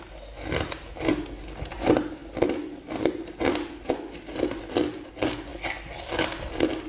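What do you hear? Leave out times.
Crunchy frost-like ice being bitten off a large chunk and chewed.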